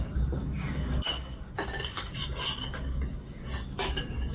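Cutlery and dishes clinking at a meal: a few sharp clinks, one of them ringing on for about a second, over a low steady hum.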